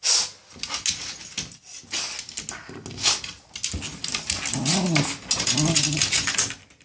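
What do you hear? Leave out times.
Yorkshire terrier's claws scratching and tapping in quick bursts against a terrarium's glass front and metal vent strip.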